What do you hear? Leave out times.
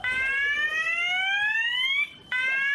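A staged fire alarm.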